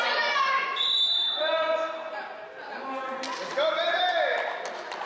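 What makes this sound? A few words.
basketball bounce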